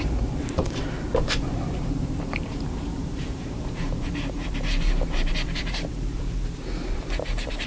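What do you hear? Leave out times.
Ranger mini detail blending tool's foam tip rubbing Distress Ink onto colouring-book paper.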